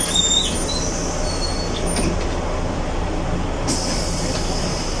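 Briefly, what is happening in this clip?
Mercedes-Benz O345 city bus running steadily with a low engine hum.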